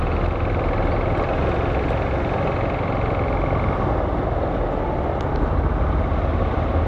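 Motorcycle engine running steadily at low speed in city traffic, with wind rushing over the microphone.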